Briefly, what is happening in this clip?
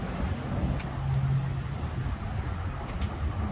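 Ford Explorer SUV engine running close by as the vehicle moves slowly.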